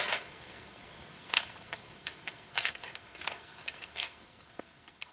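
Scattered faint clicks and crackles at uneven intervals from snails roasting in their shells on a wire grill over charcoal.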